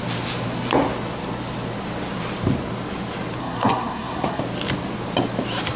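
Chef's knife slicing through blood sausage (sundae) and knocking down onto a plastic cutting board. There is one sharp knock about a second in, another near the middle, then a quicker run of lighter cuts, all over a steady low kitchen hum.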